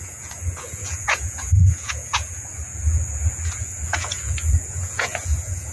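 Night insects droning steadily at a high pitch, with scattered short clicks and a dull low thump about two seconds in.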